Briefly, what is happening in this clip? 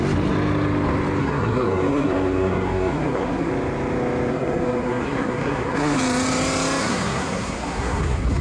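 Racing engines at wide-open throttle in a highway roll race, heard from a pacing car. One is a Mustang's gen 2 Coyote 5.0 V8 with a catless exhaust.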